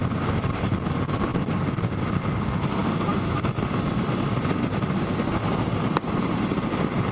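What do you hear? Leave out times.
Motorcycle engine running at road speed, heard under steady wind rush on the camera microphone, the engine note shifting a few times with the throttle.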